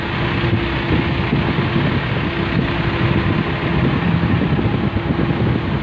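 JCB backhoe loader's diesel engine running steadily as the machine drives with a load on its front pallet forks.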